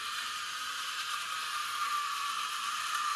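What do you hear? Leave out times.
A toy's small solar-powered electric motor and plastic gears whirring steadily, with a high whine that wavers slightly in pitch.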